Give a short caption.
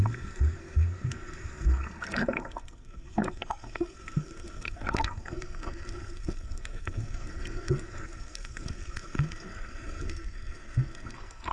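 Muffled underwater audio from a waterproof action camera while snorkeling: water sloshing and buffeting the housing in irregular low thuds over a steady low drone.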